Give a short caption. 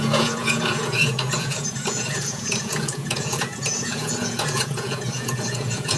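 Metal ladle stirring dal in a pressure cooker, clinking and scraping against the pot, with scattered sharp clinks.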